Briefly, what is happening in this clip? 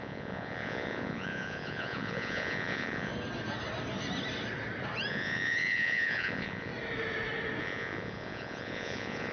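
Horses whinnying several times over steady crowd chatter.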